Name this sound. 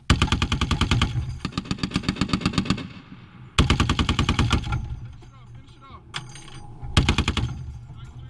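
machine gun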